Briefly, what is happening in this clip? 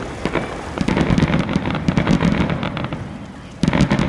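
Fireworks display going off: bursts of dense crackling over a heavy low rumble.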